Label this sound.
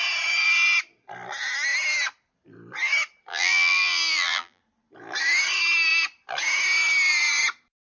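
pig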